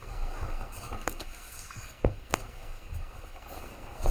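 Handling sounds of a hardcover book being picked up and opened: a few light clicks and taps over a faint rustle.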